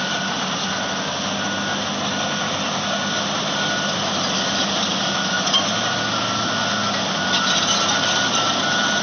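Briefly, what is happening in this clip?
Heavy diesel engines of Caterpillar D10N bulldozers and 651E wheel tractor-scrapers running under load during push-loading, with a backup alarm beeping steadily over them.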